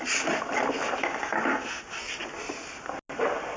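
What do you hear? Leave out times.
A sewer inspection camera's push cable being pulled back by hand: irregular clicks, ticks and scraping of the cable handling.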